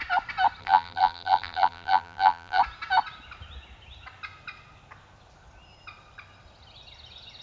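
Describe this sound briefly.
Wild turkeys calling: longbeard gobblers gobbling hard.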